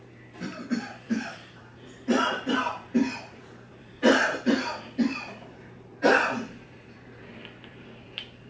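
A person coughing in several short fits of two to four coughs each, with pauses of about a second between the fits.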